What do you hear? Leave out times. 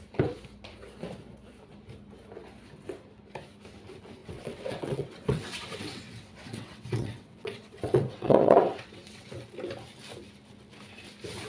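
Cardboard box and packaging being handled during an unboxing.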